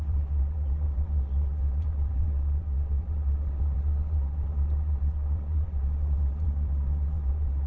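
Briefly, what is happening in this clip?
Engines of a high-speed passenger boat running steadily under way, heard from inside the passenger cabin as a loud, even, deep rumble with a faint hum above it.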